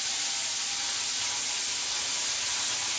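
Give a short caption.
Handheld plasma cutter cutting through the steel wall of an air compressor tank.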